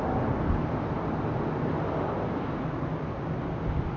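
McDonnell Douglas MD-11F freighter's three jet engines at climb power just after takeoff: a deep, steady rumble fading slowly as the aircraft climbs away.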